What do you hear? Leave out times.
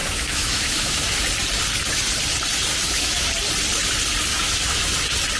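Steady rush and patter of water falling at a small park waterfall, an even splashing hiss that does not let up.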